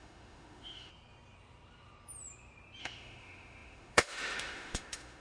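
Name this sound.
air rifle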